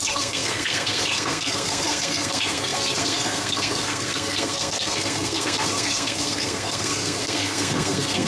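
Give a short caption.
Water jets from an Electrolux dishwasher's spray arms splash over the racks and dishes, over the steady hum of the wash pump.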